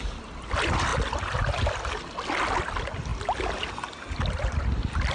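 Shallow seawater sloshing and lapping around wading legs, rising and falling in irregular surges, with wind rumbling on the microphone.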